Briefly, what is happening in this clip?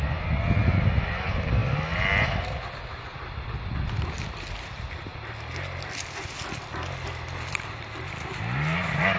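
Enduro dirt bike engine revving up and down as it is ridden over rough ground, its pitch rising and falling with the throttle.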